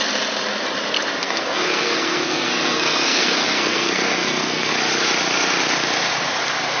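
Street traffic: a motor vehicle's engine running, a steady hum that grows stronger in the middle, over a general road-noise hiss. A few light clinks of a metal spoon and fork against a bowl come early, about half a second in.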